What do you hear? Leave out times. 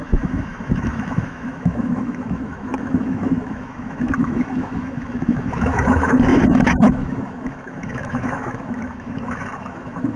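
Underwater sound picked up through a camera housing: a steady low hum with irregular gurgling bursts of bubbles.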